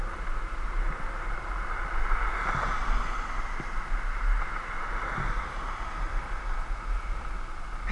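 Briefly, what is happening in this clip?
Wind rumbling on the microphone of a camera riding along a concrete road, over a steady hiss of tyre and road noise.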